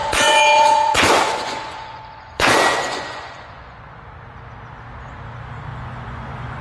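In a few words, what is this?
gunshot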